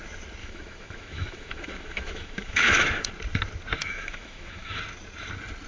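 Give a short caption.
Iceboard's skate runners hissing steadily as they glide over bare lake ice, with low wind rumble on the microphone and scattered sharp clicks.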